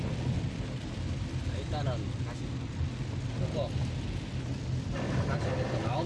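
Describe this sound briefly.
Inside a car's cabin while driving through typhoon rain: a steady low rumble of engine and tyres on the wet road, under a hiss of rain on the car, with scattered light ticks.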